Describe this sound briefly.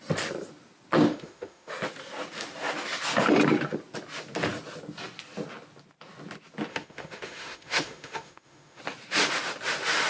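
Cardboard box and foam packaging being handled and opened: scattered knocks, scrapes and rubbing, with quiet gaps between.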